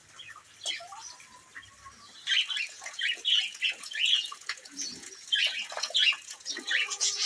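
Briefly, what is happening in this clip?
Small parrots chirping in quick, irregular high peeps.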